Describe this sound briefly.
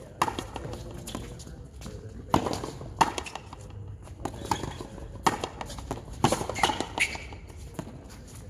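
Frontenis rally: a hard rubber preolympic ball cracking off strung racquets and slapping against the concrete front wall and floor.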